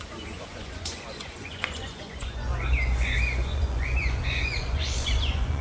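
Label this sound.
wind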